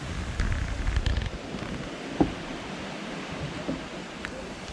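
Steady rushing water from the falls and pools, with wind buffeting the microphone in the first second or so and a single knock about halfway.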